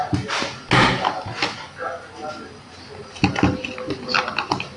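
Plastic handling clicks from a Fujifilm FinePix S5600 camera body. There is one sharp click about a second in, then lighter clicks and rattles as its battery compartment is opened and the AA batteries are handled.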